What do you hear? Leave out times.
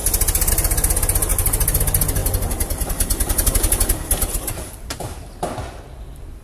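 Old forklift's engine running with a rapid, even firing beat as it drives.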